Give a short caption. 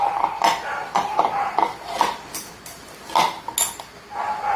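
Kitchen utensils and bowls being handled on a granite countertop: a string of irregular light clinks and knocks, with a wire whisk being put down among them.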